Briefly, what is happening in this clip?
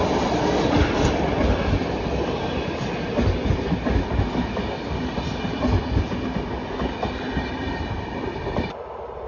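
Electric locomotive and passenger coaches passing close by. A steady droning tone grows louder as the train comes up.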